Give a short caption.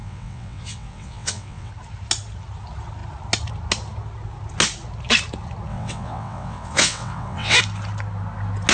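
Machete blade chopping into a nipa palm fruit cluster and its stalk.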